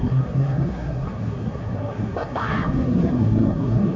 venezia la calcina - la calcina/ruskin house
venezia dorsoduro: la calcina/ruskin house
Italia, European Union, 24 October 2009